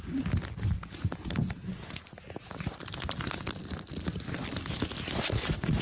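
Clothes rustling close to the microphone with irregular knocks and thumps as someone pushes in among hanging clothes in a closet.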